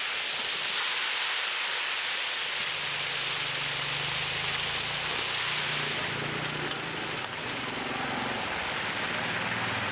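Chicken pieces deep-frying in a large wok of oil over a wood fire: a loud, steady sizzle. From about two and a half seconds in, a low engine hum runs underneath.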